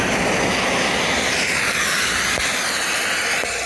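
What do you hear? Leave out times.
Cars passing on a nearby road.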